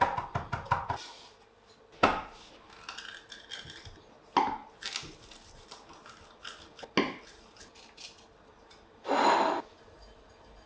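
Chef's knife rapidly chopping leafy greens on a wooden cutting board, about seven strokes a second, stopping about a second in. Then three separate sharp knocks with softer clicks between as garlic cloves are crushed in a metal garlic press, and a brief half-second burst of noise near the end.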